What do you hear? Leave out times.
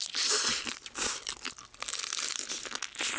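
The shell of a steamed crab cracking and crunching as it is broken apart and eaten close to the microphone, a dense run of crisp clicks and crackles, with chewing.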